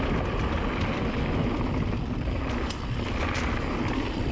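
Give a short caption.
Mountain bike being ridden down a rocky trail: steady wind noise on the camera microphone over the rumble of tyres on rock and dirt.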